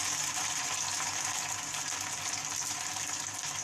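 Soya chaap pieces shallow-frying in hot oil in a kadhai: a steady sizzle with many small crackles and pops.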